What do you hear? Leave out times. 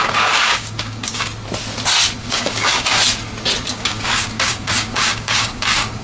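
A plastic card scraping and tapping on a flat plate, chopping crystal meth powder and pushing it into a line.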